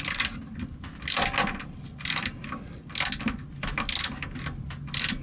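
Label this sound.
ratchet wrench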